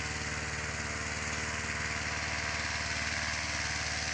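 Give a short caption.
Petrol-engined inflator fan running steadily, blowing cold air into a hot-air balloon envelope during cold inflation.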